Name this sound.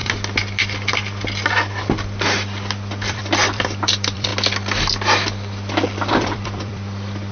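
chassis handling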